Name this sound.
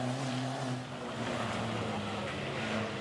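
car engine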